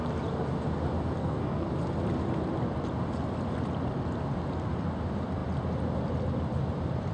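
Steady low rumble and hiss of outdoor background noise, even throughout, with no distinct duck calls.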